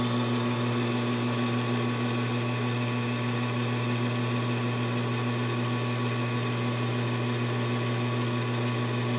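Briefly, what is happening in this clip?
Metal lathe starting up and running at a steady speed, with an even motor hum, while it takes a light 2-thou cut on a small turned lifter for a model radial engine.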